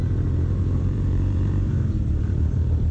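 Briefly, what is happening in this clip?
Motorcycle engine running steadily while the bike is ridden along a street.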